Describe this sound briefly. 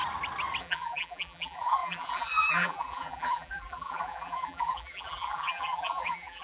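A migrating flock of common cranes calling in flight overhead: many faint, overlapping calls that run together into an unbroken chorus.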